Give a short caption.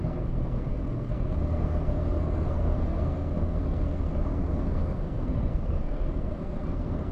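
Yamaha R15M motorcycle's 155 cc single-cylinder engine running at a steady pace while the bike is ridden, a continuous drone with road and wind noise and no rise or fall in revs.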